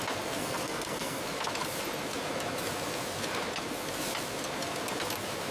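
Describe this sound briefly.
Machine-shop clatter: a steady machinery hum under irregular metallic clicks and clanks.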